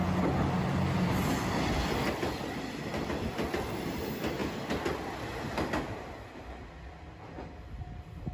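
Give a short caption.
A train passing close by.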